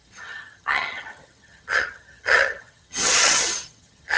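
A woman breathing hard in time with a Pilates spine twist: about six short, sharp breaths, with one longer breath just past the middle.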